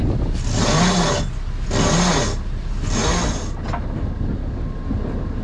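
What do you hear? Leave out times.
Wind buffeting the microphone and water rushing past a sailing yacht's hull under sail.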